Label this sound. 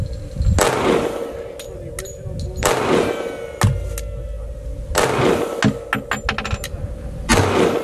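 pistol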